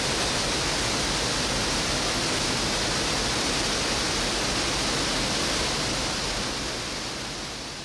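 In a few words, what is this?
waterfall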